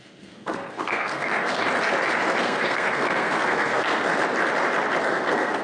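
Audience applauding, starting abruptly about half a second in and going on steadily.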